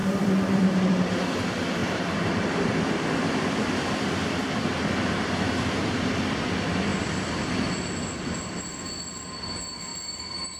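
PKP Intercity EU160 electric locomotive and its passenger coaches rolling past close by along the platform, a steady loud rush of wheels on rail. From about halfway, thin high-pitched squealing joins in as the train slows into the station.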